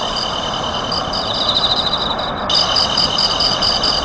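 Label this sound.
hail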